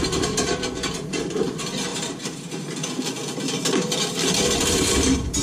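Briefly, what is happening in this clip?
Nichrome wire being pulled and threaded through the holes of an icemaker's metal ice cube grid, rubbing and scraping against the metal with small clicks and clinks of the grid frame as it is handled.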